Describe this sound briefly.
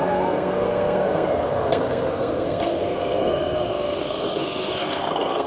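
Electric motor and gearbox of an HG P402 radio-controlled scale truck whining as it drives, the pitch rising and falling with the throttle.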